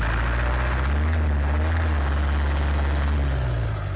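ARO 4x4's engine working under load as it pushes through deep snow, loud and close, the revs rising and falling around the middle and easing off a little near the end.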